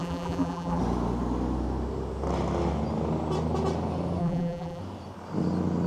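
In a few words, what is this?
truck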